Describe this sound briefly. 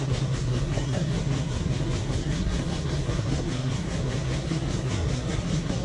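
ALCO diesel locomotive engine of a metre-gauge train running with a steady, loud drone and an even pulse as the train moves slowly along.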